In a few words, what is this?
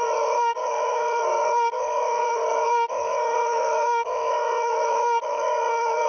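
sound loop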